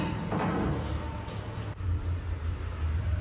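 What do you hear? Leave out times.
Steel house gate clanging.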